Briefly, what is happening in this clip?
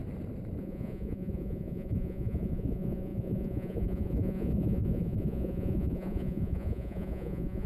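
Wind rushing over the microphone of a camera worn by a skier moving fast downhill, a low rumbling noise.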